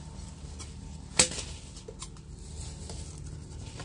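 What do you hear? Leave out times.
Sugarcane being handled by hand: a few sharp wooden knocks of cane stalks, with dry rustling of cane leaves and small ticks between them.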